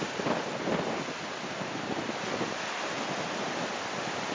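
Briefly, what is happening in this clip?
Ocean waves crashing and washing over boulders on a rocky shore, with wind buffeting the microphone.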